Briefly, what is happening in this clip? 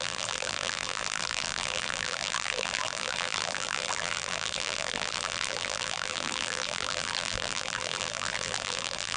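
Steady trickle of water pouring from a pipe into an aquaponics fish pond, with small splashes of tilapia feeding at the surface.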